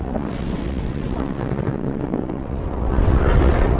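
A loud, dense rumbling noise with heavy bass, swelling louder near the end.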